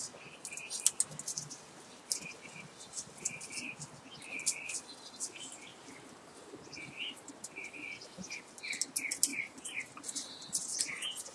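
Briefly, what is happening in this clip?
Clicks and scrapes of copper magnet wire being handled and pushed into the slots of an electric motor stator during rewinding, with short high chirps repeating throughout.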